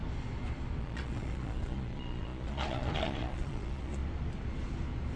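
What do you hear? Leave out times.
Steady low rumble of vehicle engines and traffic.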